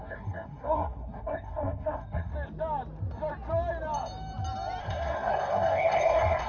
Belvedere Rd, South Bank, London, UK - Extinction Rebellion: Climate justice, Power to the People chant
Crowds chants 'Climate Justice' 'Power to the people' while arrests of the demonstrators sitting down to block the bridge take place. People are cheered and clapped as they are taken to the nearby police vans.